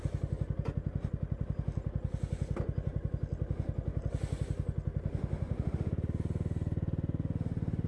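Motorcycle engine running at low revs with an even, fast pulsing beat. A deeper rumble swells in about six seconds in and drops away just before the end.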